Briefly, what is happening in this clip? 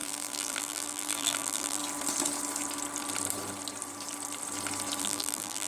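Whole spices (bay leaves, star anise, cinnamon, cloves) sizzling steadily in hot oil in a steel pot: the tempering stage of biryani, as the spices fry before the onions go in. A steady electric hum and whine runs underneath, from the induction cooktop.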